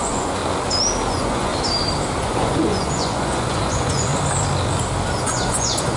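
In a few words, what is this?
birds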